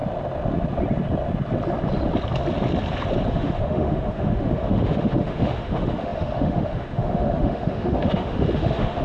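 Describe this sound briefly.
Steady wind and water noise around an open boat.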